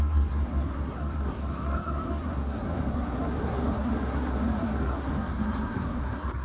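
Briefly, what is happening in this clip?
Toll-road traffic passing close by: intercity buses, trucks and cars going past with engine rumble and tyre noise, in several clips that change abruptly. In the last part the road is wet and there is more tyre hiss.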